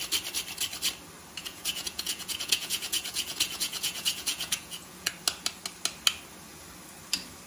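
Whole nutmeg grated on a small handheld metal grater: quick rasping strokes, several a second, with a short pause about a second in, stopping about six and a half seconds in. A couple of light knocks follow near the end.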